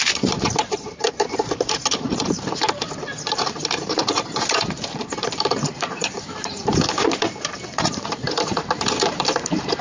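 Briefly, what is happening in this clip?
Irregular clicks, taps and rattles of hands working a car wiper motor and its mounting screws and linkage into place, with close rubbing and knocking of fingers on the recording phone.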